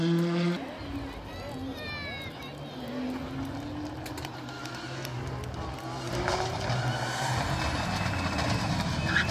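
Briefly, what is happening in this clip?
Rally cars at full stage pace.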